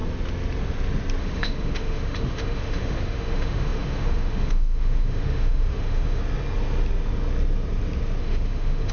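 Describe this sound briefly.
Car driving, heard from inside the cabin: a steady low rumble of engine and tyres, with the engine note drifting up and down and scattered small clicks and rattles.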